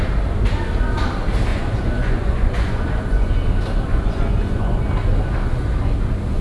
Xindian District Office Station, New Taipei City - Walking into the MRT station
Walking into the MRT station
New Taipei City, Taiwan, 25 July, 18:33